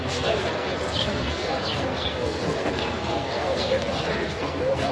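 Indistinct chatter of people talking in the background, with footsteps on gritty pavement at about two steps a second.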